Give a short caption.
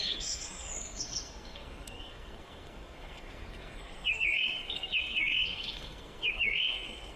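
Several songbirds singing, a varied mix of short whistled phrases and rapid trills coming one after another, over a faint steady hiss.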